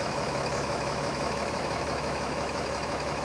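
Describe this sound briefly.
Mercedes-Benz bus chassis diesel engine idling steadily at the rear of the coach.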